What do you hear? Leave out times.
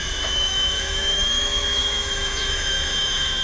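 Carson EC145 DRF micro RC helicopter's small electric motor and rotors whining steadily, the pitch wavering a little as the throttle changes. Birds chirp now and then over it.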